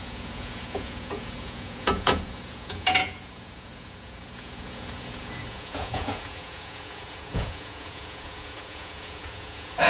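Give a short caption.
Wooden spatula stirring ground pork, patola squash and miswa noodles in a hot pan: a steady sizzle, with scrapes and knocks of the spatula against the pan now and then.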